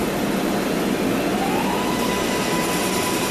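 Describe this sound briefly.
MARTA rapid-transit train pulling out of an underground station: a steady rumble of the railcars rolling past.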